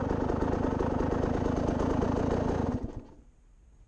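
Dirt bike engine idling with a rapid, even beat, then shut off about three seconds in, dying away within half a second.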